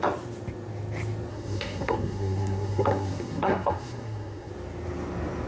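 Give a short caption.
A face-mask brush clinking and scraping against a small bowl as paste is scooped up.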